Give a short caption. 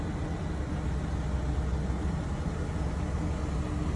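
Mack truck's diesel engine running steadily, powering the hydraulics of a truck-mounted Serco 7500 grapple loader as it lifts storm debris.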